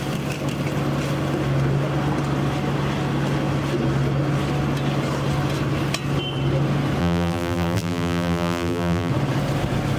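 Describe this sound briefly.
A metal ladle stirs and scrapes sauce around an iron wok on a gas burner, with a few sharp clinks where it strikes the pan, over a steady low hum.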